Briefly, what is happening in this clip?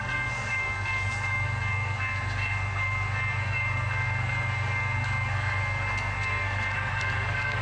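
BNSF double-stack intermodal train led by a GE C44-9W diesel approaching and passing, its engine rumble growing steadily louder.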